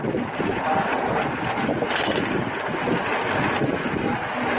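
Wind blowing on the microphone while riding a bicycle, a steady rushing noise, with one short sharp click about two seconds in.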